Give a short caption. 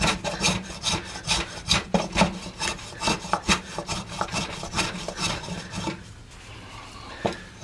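Spokeshave shaving a wooden decoy blank in rapid, repeated short strokes, each a dry scrape of the blade across the grain.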